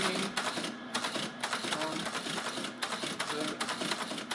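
ASR-33 Teletype clattering as its keyboard is typed on, the keys and typing mechanism making a dense, continuous run of mechanical clicks and clacks.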